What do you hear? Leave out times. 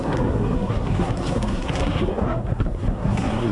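Wind buffeting an action camera's microphone over the rumble of a downhill mountain bike's tyres on a dirt trail, steady and loud, with several short rasping surges.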